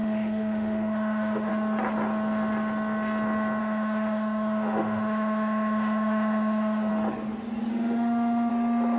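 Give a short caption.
A steady, low buzzing hum held on one pitch.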